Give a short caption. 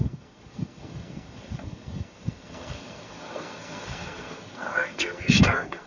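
Hushed whispering between hunters, in short breathy bursts.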